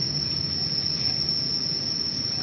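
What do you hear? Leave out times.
Insect trilling in one unbroken, steady high-pitched tone, over faint outdoor background noise.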